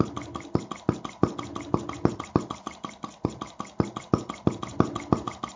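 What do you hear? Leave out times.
Scale model of Carl Benz's 1885 single-cylinder engine running steadily.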